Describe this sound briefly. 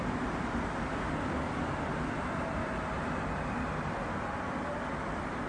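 Rubber-tyred Montreal Metro trains in the station, with a steady loud rumble throughout. Early on a train pulls out, its motor whine rising. In the later part an Azur train comes in, its whine falling as it slows to a stop.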